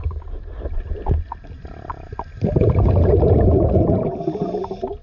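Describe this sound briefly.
Scuba divers breathing through regulators underwater.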